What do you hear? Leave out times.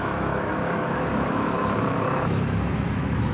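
Street traffic noise: passing vehicles' engines and tyres, with the ambience changing abruptly a few times as the shots change.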